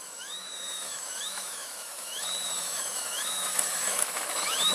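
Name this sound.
model airplane motor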